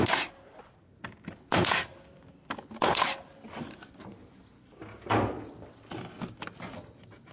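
Pneumatic nail gun firing nails into a trim board: four shots, each a sharp bang with a short burst of air, about one to two seconds apart, the last one softer.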